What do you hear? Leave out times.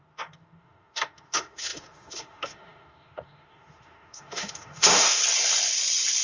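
A few light metal clicks and clinks as a socket on an extension is fitted onto a battery-tray bolt.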